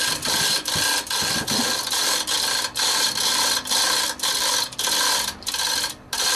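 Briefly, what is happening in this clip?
Manual chain hoist on a steel gantry being hand-pulled, its gears and pawl clicking in repeated ratcheting bursts as it lifts an engine.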